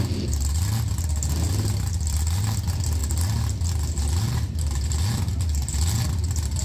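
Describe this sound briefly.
Chevrolet Camaro's engine held at high revs through a burnout.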